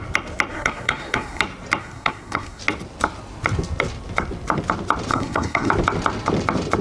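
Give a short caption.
Chef's knife finely chopping young garlic on a wooden cutting board.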